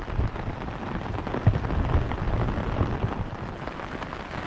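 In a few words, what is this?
rain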